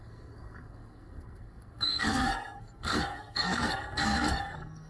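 A voice giving five short, loud calls, starting about two seconds in and coming roughly every half second to a second, after near-steady low background noise.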